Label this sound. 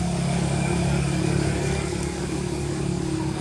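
engine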